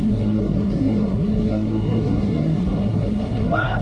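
Jet ski engine running steadily at speed, with water and rushing noise over it. Near the end a rider gives a short shout that rises and falls twice.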